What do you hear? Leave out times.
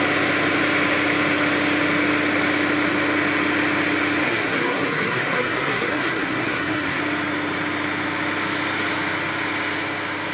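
Rotary snow blower running.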